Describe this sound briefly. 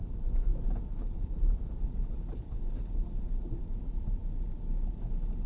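Off-road vehicle's engine running at low speed, heard from inside the cabin.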